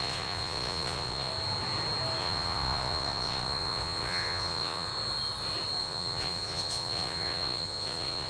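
A cricket drones as one steady high-pitched note throughout, over faint rustling as crisp Thai crepes (khanom bueang) are picked through on a plate.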